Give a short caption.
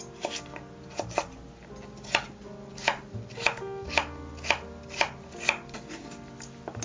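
Kitchen knife chopping cucumber on a wooden cutting board.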